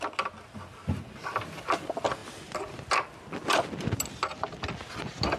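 Irregular metallic clicks and clinks of a wrench working the bolts on a motorcycle's front fork.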